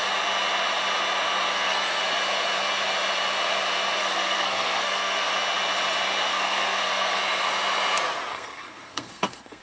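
Taurus electric heat gun blowing steadily, a whir with a low hum, heating the end of a polyethylene pipe to soften it for shaping. It is switched off about eight seconds in and winds down, followed by a few sharp clicks.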